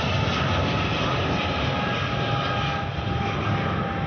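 Airliner flying low overhead: a steady engine noise with whining tones that eases slightly about three seconds in.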